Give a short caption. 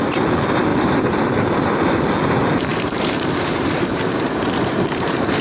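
Steady roar of a backpacking gas stove burning under a cook pot, with a few sharp clicks and crinkles.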